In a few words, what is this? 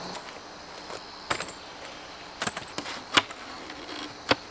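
camp chair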